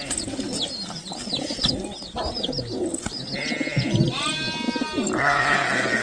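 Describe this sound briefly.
Sheep and goats bleating, many calls overlapping one after another throughout.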